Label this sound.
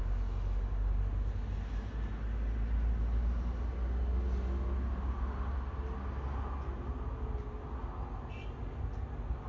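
wind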